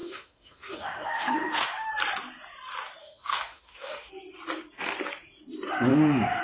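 Mouth noises of eating by hand: sharp lip smacks and chewing of the last rice, with a short low sound that rises and falls in pitch near the end.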